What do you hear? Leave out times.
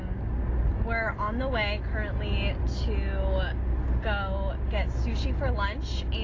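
A woman talking inside a moving car, over the steady low rumble of the car's cabin as it is driven.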